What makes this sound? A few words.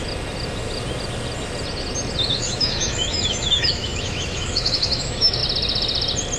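songbirds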